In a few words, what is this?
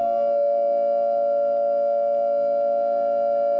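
siren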